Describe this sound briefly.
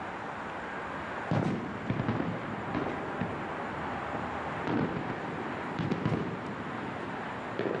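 Distant aerial fireworks shells bursting.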